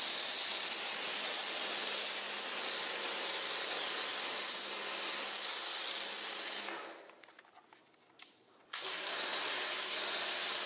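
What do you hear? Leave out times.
Kärcher K2 electric pressure washer running, its motor humming steadily while the high-pressure water jet hisses against a car's bodywork.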